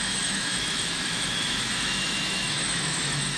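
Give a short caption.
Jet engine running loud and steady.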